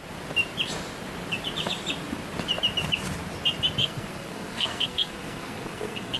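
Young poultry peeping softly: short high peeps in quick runs of two to four, coming every second or so.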